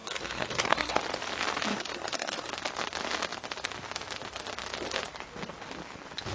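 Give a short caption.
Rain falling on an umbrella close above the microphone: a dense, irregular run of small ticks from the drops.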